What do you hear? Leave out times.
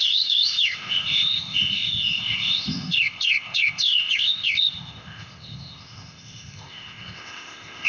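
Oriental magpie-robin singing in bouts of rich, varied whistled phrases full of quick rising and falling notes.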